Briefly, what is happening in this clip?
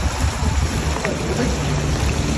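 Water running down a stepped cascade, a steady rushing with a low rumble under it.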